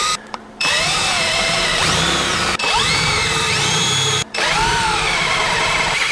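Cordless drill with a twist bit boring holes through a steel plate. There are about four runs with short breaks between them; in each, the motor whine rises as it spins up and then holds steady under load.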